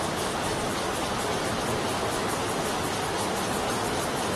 秀姑橋, Rueisuei Township - Cicadas and streams
Cicadas sound, The sound of streams
Zoom H2n MS+XY
Rueisuei Township, Hualien County, Taiwan